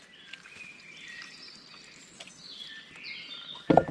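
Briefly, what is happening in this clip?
Woodland birds chirping and singing throughout, with a few light knocks of handling at the table.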